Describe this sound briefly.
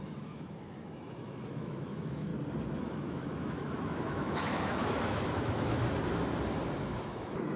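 Roller coaster train running along its track.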